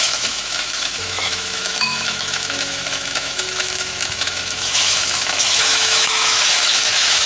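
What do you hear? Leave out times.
Marinated chicken pieces going into hot oil in a stainless steel pan.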